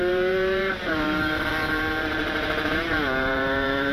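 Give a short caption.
Kawasaki Ninja RR two-stroke engine through an ABRT20 aftermarket exhaust, accelerating hard. Its pitch climbs with the revs and drops sharply at three gear changes.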